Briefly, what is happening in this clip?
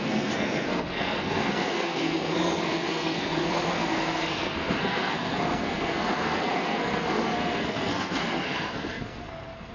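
Level-crossing warning bell ringing in steady pulses.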